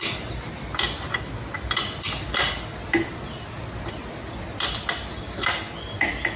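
Sharp metal clicks of a small wrench working a dirt bike's rear chain adjuster bolt, turn by turn, to take up chain slack. About a dozen clicks at uneven spacing, in two groups with a short pause between.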